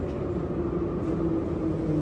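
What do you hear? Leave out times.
A metro train pulling out of the station.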